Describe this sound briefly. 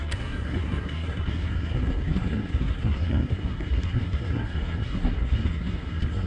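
Wind rumbling on the microphone and rolling noise from a bicycle being ridden.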